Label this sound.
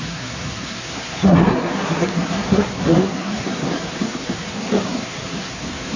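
thunder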